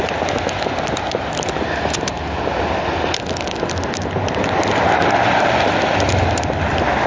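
Muffled street noise of cars on the snowy, slushy road, heard through a camera wrapped in tape, with frequent small crinkling clicks from the tape over the microphone. The noise swells a little about four and a half seconds in.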